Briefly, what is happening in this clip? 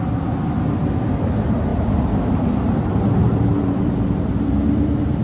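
Steady low rumbling background noise.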